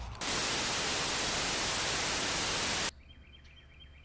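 Loud, even TV static hiss that starts about half a second in and cuts off suddenly about three seconds in: a live broadcast feed going dead.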